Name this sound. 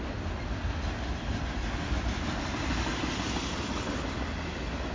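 train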